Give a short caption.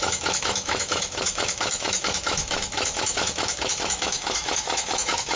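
Small model vacuum (flame-licker) engine running steadily, its piston and valve making a fast, even clatter.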